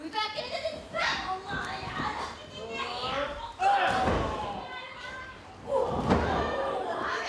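Wrestlers' bodies thudding heavily onto the ring mat twice, about three and a half and five and a half seconds in, among women's voices shouting.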